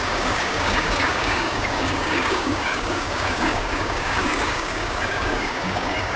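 Steady rush of river water flowing through a swift current eddy.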